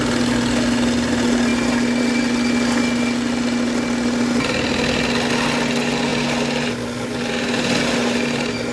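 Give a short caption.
A drill bores concealed-hinge cup holes in 18 mm birch plywood with a Forstner-type bit, its motor running with a steady hum while the bit cuts.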